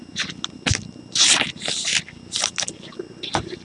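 Trading cards being handled and slid off a stack: short sliding rustles and a few sharp clicks as the card edges tap.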